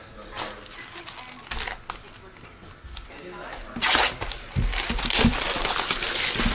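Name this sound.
plastic wrap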